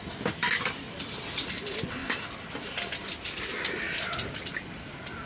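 Eating utensils clinking and knocking against dishes, a few sharp knocks followed by many light ticks.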